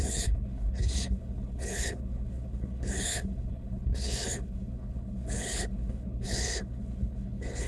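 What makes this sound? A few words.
barn owl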